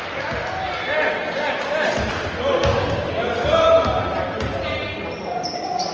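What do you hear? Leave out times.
Basketball game sounds in an echoing school gym: the ball bouncing, sneakers squeaking on the hardwood court, and players and spectators shouting.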